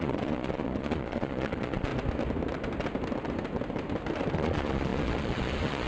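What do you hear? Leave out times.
Fireworks display of ground fountains and aerial shells going off without pause, a dense, continuous crackle of bangs.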